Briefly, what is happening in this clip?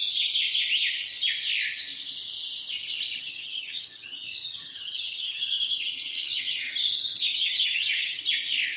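Songbirds singing.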